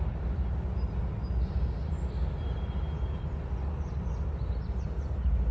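Diesel locomotives at the head of a Norfolk Southern double-stack freight train rumbling low and steady as the train rolls slowly closer, growing louder about five seconds in.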